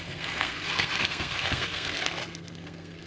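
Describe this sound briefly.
Plastic oven bag packed with cut vegetables crinkling and rustling as it is squeezed and gathered to let the air out, with a few soft thumps of the bag against its ceramic baking dish.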